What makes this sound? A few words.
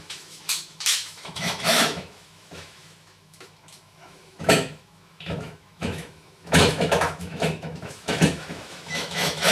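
cordless drill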